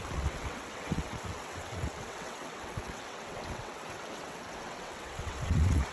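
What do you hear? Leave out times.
Steady rush of a shallow creek running over a gravel bed, with wind buffeting the microphone in irregular low gusts.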